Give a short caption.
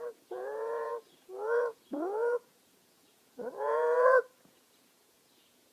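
An animal calling in a run of five drawn-out cries, each one rising in pitch.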